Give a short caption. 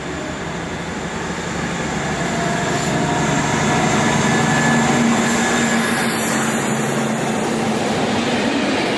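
A large diesel locomotive hauling double-deck coaches passes close by. Its engine drone and the rolling of its wheels on the rails grow louder as it approaches and hold loud while it goes by, with thin high tones over the top.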